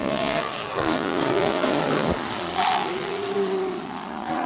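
BMW street car drifting on a track: the engine revs rise and fall several times while the rear tyres squeal and skid on the tarmac.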